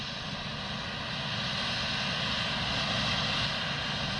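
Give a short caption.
Claas Lexion 780 combine harvester running while cutting wheat: a loud, steady drone of engine and threshing gear with a high, steady whine over it.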